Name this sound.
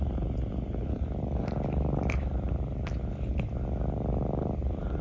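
cat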